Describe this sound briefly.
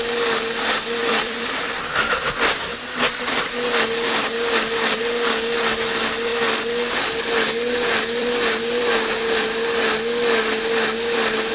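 Bamix hand blender running on its high setting in a plastic bowl of Yorkshire pudding batter, whipping air into the mix: a steady motor whine that wavers slightly in pitch.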